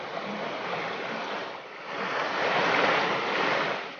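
Shallow creek water rushing over a gravel bed, growing louder about halfway through, then fading out at the end.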